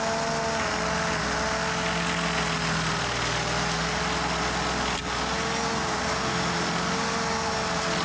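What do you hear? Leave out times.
Carlton SP6016TRX tracked stump grinder running under load as its cutter wheel grinds a stump: a steady engine note that dips and recovers slightly a few times over a constant grinding noise.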